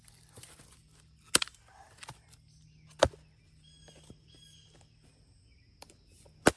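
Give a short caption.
A Gransfors Bruk Cruiser axe, a two-and-a-half-pound head, chopping and splitting firewood on the ground.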